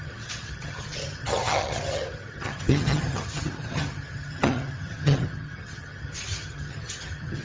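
Kitchen knocks and thumps: a few dull bumps, the three loudest close together in the middle, about half a second to a second and a half apart.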